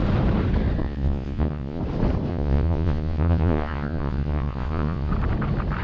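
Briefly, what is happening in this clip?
Wind rumbling across an action-camera microphone on a mountain bike riding down a dirt downhill trail. It is a loud, continuous rush mixed with the tyres' rolling noise and frequent jolts from the rough track.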